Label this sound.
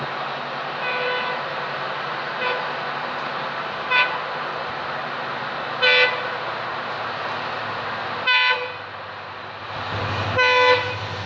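train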